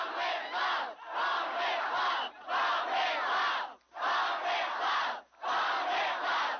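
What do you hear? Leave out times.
A large crowd shouting a chant in unison, most likely 'bomb', over and over.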